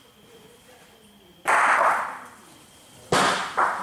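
Bocce balls knocking hard on a court: a loud sharp clack about one and a half seconds in that rings briefly, then two more hard knocks close together near the end, as a thrown ball hits a ball lying by the jack and knocks it away.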